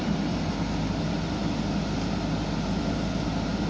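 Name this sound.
backhoe loader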